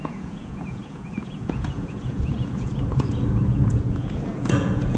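Tennis balls being struck and bouncing on a hard court, a scatter of sharp pocks, over a steady low rumble, with small birds chirping repeatedly. A brief rush of noise comes near the end.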